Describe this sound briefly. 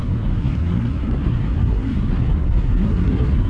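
Wind buffeting the microphone on a moving motorcycle, over the low running of the 2023 Honda SCL500's parallel-twin engine and road noise.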